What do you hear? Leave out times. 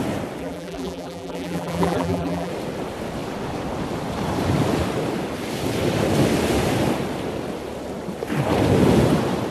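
Small waves washing on the shore and wind on the microphone.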